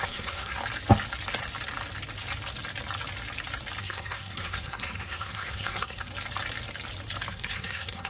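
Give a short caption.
Chicken wings deep-frying in hot oil in a wok: a steady, dense sizzle and crackle of bubbling oil.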